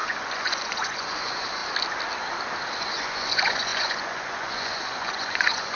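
Gentle water sounds at the side of a small boat, with small splashes where a just-released catfish swims off, over a steady high-pitched hiss that comes and goes.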